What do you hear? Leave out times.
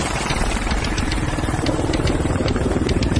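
Helicopter engine and rotor noise heard from inside the cabin.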